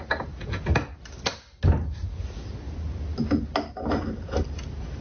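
Scattered metallic clicks and clanks from hands working on the head of a Walker Turner drill press, with one sharper knock about two seconds in and a cluster of taps near the end.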